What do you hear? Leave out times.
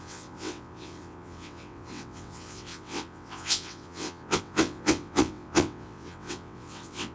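Fingers poking, pressing and squeezing thick, airy slime, giving irregular sharp clicks and pops that come in quick runs.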